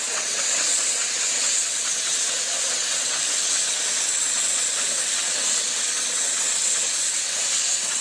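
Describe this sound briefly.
Steam traction engines working under way, giving a steady hiss.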